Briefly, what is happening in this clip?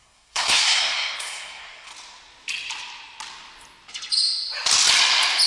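A racquetball rally.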